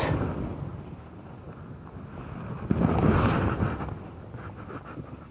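Two bursts of rustling, scuffing noise, a short one at the start and a longer one about two and a half seconds in, with a low hiss between.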